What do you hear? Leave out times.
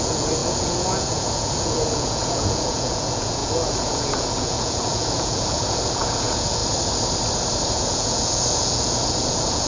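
Steady high-pitched insect buzzing in the open air.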